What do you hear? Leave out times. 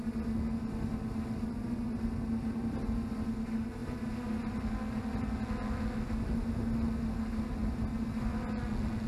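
F450 quadcopter's four electric motors and propellers humming steadily, heard close up from the camera on board, the pitch wavering a little as the throttle shifts.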